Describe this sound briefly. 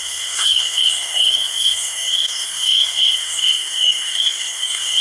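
Night chorus of crickets.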